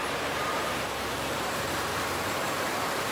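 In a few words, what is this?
reversing beeper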